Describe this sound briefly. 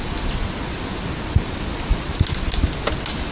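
Light clicks and taps from a man climbing over a bamboo fence with a plastic bucket.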